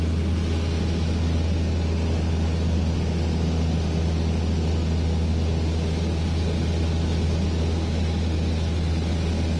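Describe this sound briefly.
Cessna light aircraft's piston engine and propeller droning steadily in cruise, heard from inside the cabin, with a constant rush of airflow.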